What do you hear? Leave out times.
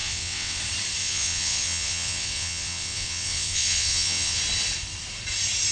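Freight train cars, covered hoppers and tank cars, rolling past at close range. The wheels squeal in thin, high, wavering tones over a steady low rumble.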